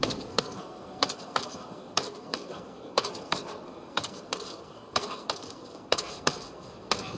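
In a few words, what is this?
punching bag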